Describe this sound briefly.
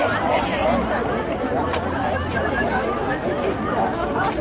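Crowd chatter: many voices talking over one another.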